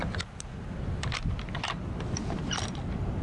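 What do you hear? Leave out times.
Bolt-action rifle being worked by hand: a series of sharp metallic clicks and clacks from the bolt, some with a short ring, over a low wind rumble.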